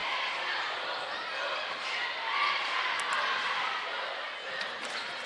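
Murmur of spectators echoing in a school gymnasium, with a basketball being dribbled on the hardwood court. A few brief, sharp high sounds come about halfway through and again near the end.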